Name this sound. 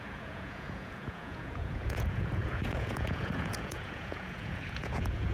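wind noise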